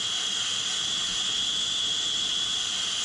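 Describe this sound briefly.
Air-acetylene brazing torch burning: a loud, steady rushing hiss with a high whistling tone in it. The flame is heating a refrigeration filter drier's brazed copper joints to unsweat them.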